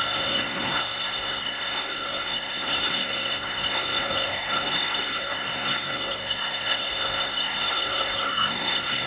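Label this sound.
crossing bell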